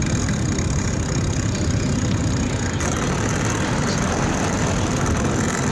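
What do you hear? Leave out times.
Steady low rumble of wind buffeting the microphone and road noise while riding a mountain bike along a city street.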